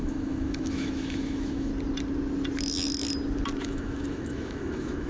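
Spinning reel cranked to retrieve a lure, a steady whir that stops about four and a half seconds in, with scattered light clicks and a brief hiss about two and a half seconds in.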